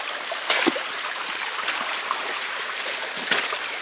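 Small forest stream running over rocks: a steady rush of water, with a few short knocks and rustles about a second in and again near the end.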